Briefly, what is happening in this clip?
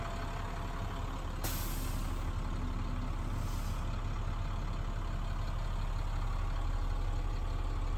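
Diesel engine of a 2009 International straight truck idling steadily.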